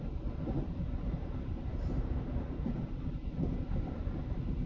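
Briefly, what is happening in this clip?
Electric train running along the line, heard from on board: a steady low rumble of the wheels and running gear, with a few faint clicks.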